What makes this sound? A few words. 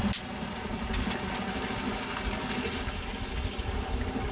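boat engine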